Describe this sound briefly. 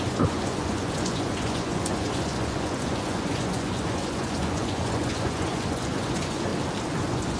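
Steady rain falling on clay-tile roofs and a paved street: an even hiss with scattered single drops ticking close by.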